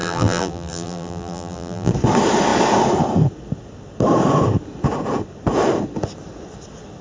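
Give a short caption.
Hand work on an RC buggy's wheel: small clicks and scrapes of plastic and metal as the wheel nut is unscrewed, the wheel is changed and a nut driver works the nut back onto the axle.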